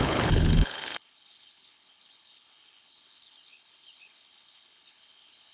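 Birds chirping faintly and sparsely in a forest, short high calls scattered through the quiet. It opens with a loud rush of noise and low thumps that cuts off suddenly about a second in.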